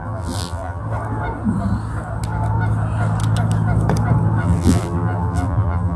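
A flock of waterfowl calling continually, many short honking calls overlapping, over a steady low hum, with a brief sharp click about three quarters of the way through.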